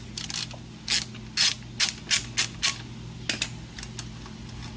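Sharp, irregular metal clicks and clinks of a hand tool working the mounting bolt under a Harley-Davidson muffler, about eight in the first three and a half seconds, over a steady low hum.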